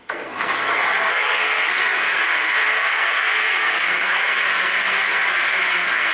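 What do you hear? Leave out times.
Jackpot Magic Blender electric blender motor running under load, grinding chopped raw mango, red chillies and tomato with a little water into a smooth chutney paste.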